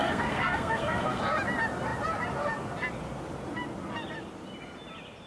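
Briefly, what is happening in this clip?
A flock of birds calling.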